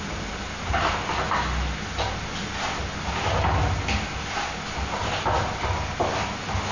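Hands kneading atta dough in a steel paraat: irregular soft thuds and scrapes as the dough is pressed and pushed against the metal plate, the loudest about three and a half seconds in.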